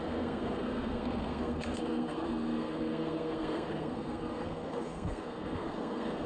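Steady rush of wind and tyre noise from a bicycle rolling along a trail, with two sharp clicks about one and a half seconds in.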